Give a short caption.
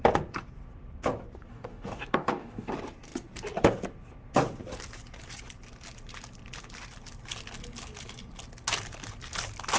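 Plastic wrapping on a box of football trading cards being torn open and crinkled, in irregular bursts of crackling with a few sharper rips.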